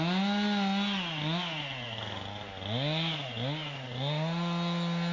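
Chainsaw engine running at high revs, its pitch dropping and climbing back several times as the throttle is eased off and opened again.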